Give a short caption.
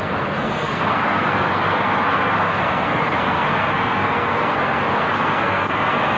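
Heavy lorry diesel engines running as articulated trucks pull out of a parking area, a steady loud drone.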